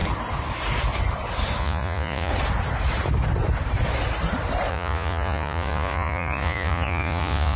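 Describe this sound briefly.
Wind buffeting the microphone outdoors.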